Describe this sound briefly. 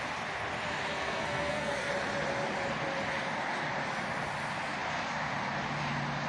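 Steady rushing rumble of distant vehicles.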